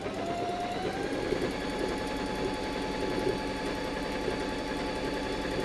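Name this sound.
sewing machine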